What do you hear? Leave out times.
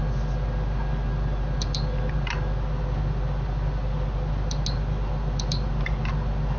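A dozen or so short clicks from a computer mouse and keyboard, scattered and often in close pairs, over a steady low hum.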